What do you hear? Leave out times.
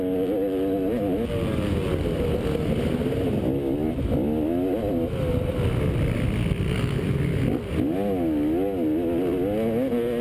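Motocross bike engine ridden hard, revving up and dropping back again and again as the rider accelerates out of corners and over the jumps. Heard up close from on board, over a steady rush of noise.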